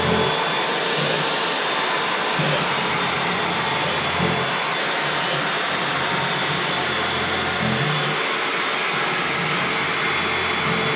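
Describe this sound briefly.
Corded electric drill running steadily as it bores holes into a board, a continuous motor whine with a thin high tone above it.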